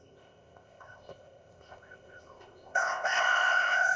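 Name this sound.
rooster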